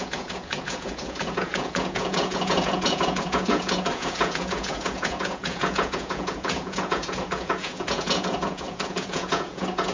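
Sponge dabbing acrylic paint onto paper clipped to a drawing board: rapid, irregular soft taps, several a second, as the paint is stippled on.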